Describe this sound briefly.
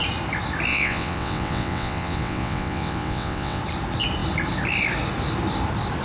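A steady, high-pitched chorus of insects.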